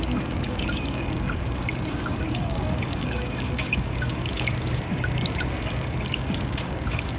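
Shallow water of a rooftop pool on a glass roof trickling and lapping at the pool's rim, with many small drips and plinks over it. A low steady rumble runs underneath.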